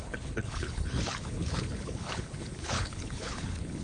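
Wind buffeting the microphone in a low rumble, with choppy wavelets splashing and slapping irregularly against the side of a small PVC inflatable boat.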